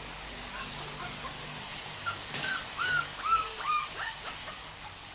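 Shih tzu puppy giving a quick run of about half a dozen short, high whimpering cries, each rising and falling in pitch, starting about two seconds in.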